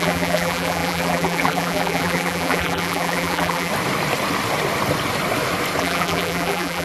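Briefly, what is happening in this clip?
Shallow rocky stream rushing over small cascades: a steady, even sound of running water.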